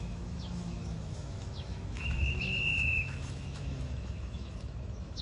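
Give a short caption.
Birds calling outdoors: short high whistled notes.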